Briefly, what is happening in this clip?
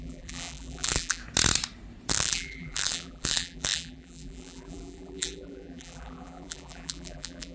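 Ratchet screwdriver's pawl mechanism clicking as the handle is turned.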